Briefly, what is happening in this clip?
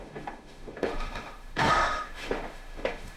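Glass liquor bottles being set down on a kitchen counter.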